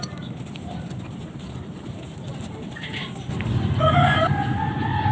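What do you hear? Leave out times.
Chickens calling.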